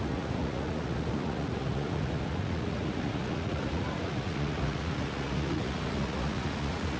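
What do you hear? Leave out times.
Steady rushing of a waterfall.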